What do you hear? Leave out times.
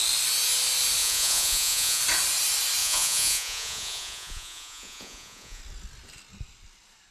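Angle grinder with a flap disc (flapper wheel) grinding steel clean for welding, in two long passes. The motor winds down after each pass.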